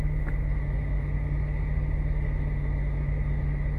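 Steady low drone of a car's running engine heard inside the cabin, with a faint steady high whine over it.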